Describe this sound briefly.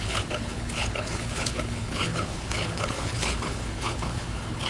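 Scissors cutting through thin plastic vacuum-bagging film: faint, scattered snips and crinkles.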